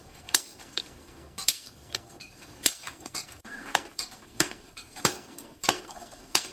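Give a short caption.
Hammer blows on red-hot leaf-spring steel laid on a steel post anvil.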